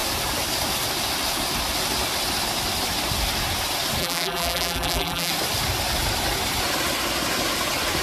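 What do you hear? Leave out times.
Paddlewheel pond aerators running, a steady rush and churn of splashing water with a motor-like hum beneath.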